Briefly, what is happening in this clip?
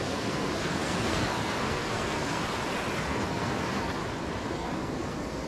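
Ocean surf breaking and washing up the beach, with wind blowing across the microphone: a steady rushing noise.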